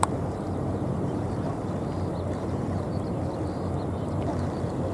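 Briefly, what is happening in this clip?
Steady low outdoor background noise by the waterside.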